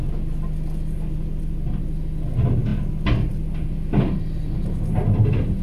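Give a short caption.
A rear-loading garbage truck's bin lifter empties a plastic wheelie bin and sets it back down, giving several dull knocks and bangs over a steady low engine hum. The first knock, as the bin is shaken out at the top, is the loudest.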